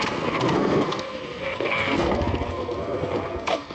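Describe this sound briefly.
Kawasaki KLX140RF dirt bike being bump-started down a trail: the stalled single-cylinder four-stroke engine is turned over by the rolling rear wheel and chugs unevenly without catching, along with tyres rolling over dirt and brush. The rider suspects a flooded carburettor.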